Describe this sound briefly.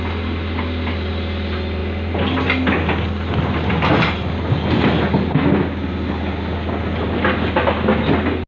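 Tracked hydraulic excavator's diesel engine running steadily, with the clanking rattle of its steel tracks and machinery on gravel and stones and a few louder knocks.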